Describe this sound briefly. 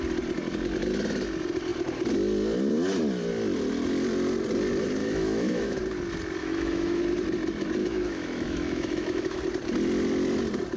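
Dirt bike engine running under way on a trail, its pitch rising and falling continually as the throttle is worked.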